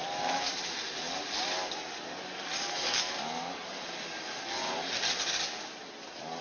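Forest ambience: a steady high insect drone that swells and fades every second or two, with short, repeated pitched calls through it.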